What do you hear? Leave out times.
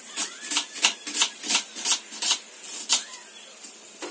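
Kitchen knife chopping an onion on a wooden chopping board.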